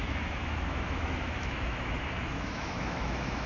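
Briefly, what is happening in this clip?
Steady low rumble of outdoor background noise.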